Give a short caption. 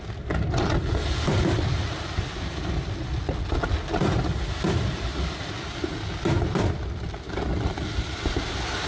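Professional aerial fireworks display.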